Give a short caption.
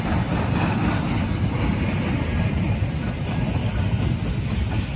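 Canadian Pacific freight train of flatcars rolling past, steel wheels running on the rails.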